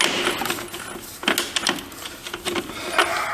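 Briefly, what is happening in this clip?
Cordless drill with a socket running in short bursts to spin off the axle-shaft flange nuts on a truck's rear wheel hub, with several sharp metal clinks in between.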